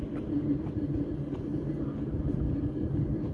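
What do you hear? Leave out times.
Steady low rumble of outdoor background noise, with no distinct event standing out.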